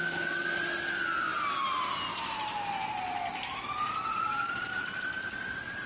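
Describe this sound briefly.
Ambulance siren on a slow wail.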